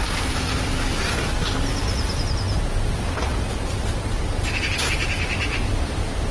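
Steady low background rumble with two short, rapid chirping trills from a small bird, a high one about one and a half seconds in and a lower, louder one about four and a half seconds in, plus a few faint clicks.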